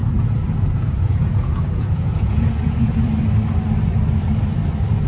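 Off-road vehicle's engine running steadily at low speed, heard from inside the cabin as a low drone, with a steady low hum joining in about halfway through.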